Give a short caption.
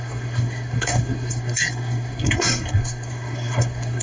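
Spoon and hands seasoning raw chicken in a glass baking dish: scattered clicks and taps, four louder knocks spread through, with soft squishing, over a steady low hum.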